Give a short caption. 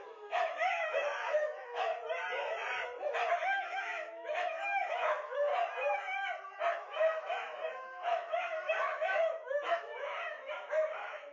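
Several huskies howling together in an overlapping chorus of long, wavering howls, joined by a man's imitation howl.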